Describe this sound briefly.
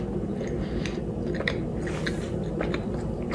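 A person chewing a homemade date bar with the mouth closed.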